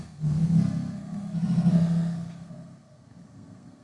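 A low, steady hum that swells to its loudest about two seconds in and fades away by three seconds, followed by near silence.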